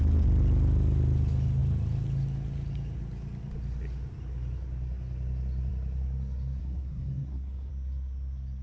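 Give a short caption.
Pickup truck driving past close by.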